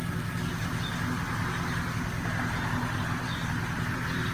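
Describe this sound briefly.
2002 Chevrolet Avalanche engine idling steadily after being started by the remote starter.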